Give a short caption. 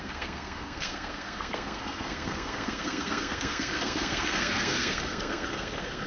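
Outdoor rural ambience in edited sections.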